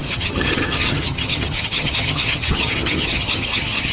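Fiberglass pen scrubbing the circuit board of a Casio 31QS-11 watch module in quick, faint scratchy strokes, working off crystallized battery-leak corrosion.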